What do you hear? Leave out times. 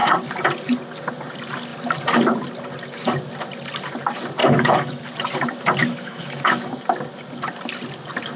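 Paddle strokes in the water: irregular splashes and drips.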